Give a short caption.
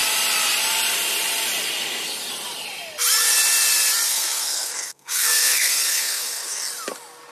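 Festool Domino joiner cutting mortises into the edges of solid birch tread boards, several plunge cuts one after another, with its motor running between them.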